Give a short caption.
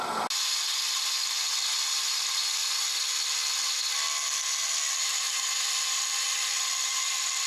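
Bridgeport M-head milling machine running.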